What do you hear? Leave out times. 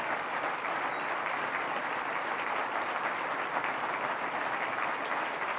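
Audience applauding steadily, a long, unbroken round of clapping from many people.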